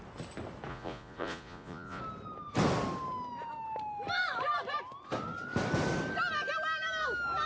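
Police car siren sounding a slow wail, falling in pitch for a few seconds, then rising again and holding, with voices calling out over it. Before the siren starts there are several clicks and knocks, and two short bursts of noise break in around the middle.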